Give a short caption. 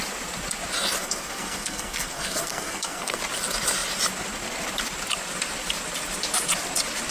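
Close-up eating sounds: irregular sharp clicks and crunches of chewing fried frog, with a wooden spatula tapping and scraping a metal wok, over a faint steady high hiss.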